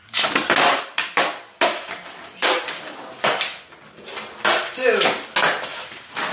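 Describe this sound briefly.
Skateboard on a concrete garage floor: repeated sharp pops and clacks as the board is snapped up and lands, with wheel rolling between, during pop shove-it attempts. A person's voice comes in now and then.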